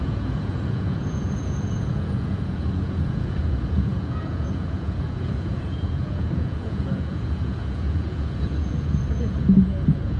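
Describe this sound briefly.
Low, indistinct murmur of voices over steady room noise in a hall.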